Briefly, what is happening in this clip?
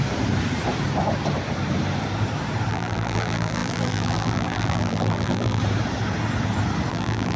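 City road traffic at a busy intersection: cars and other vehicles driving past, a steady wash of engine and tyre noise.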